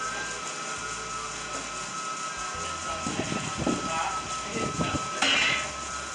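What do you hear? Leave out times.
Feed mill machinery running with a steady, high-pitched motor whine, held at one pitch.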